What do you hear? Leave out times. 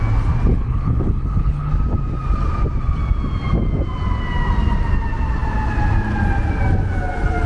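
Emergency vehicle siren wailing in slow cycles.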